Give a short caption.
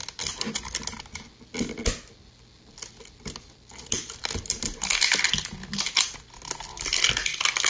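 Paper wrapping being peeled and torn off a plastic toy capsule, crinkling and rustling in irregular bursts.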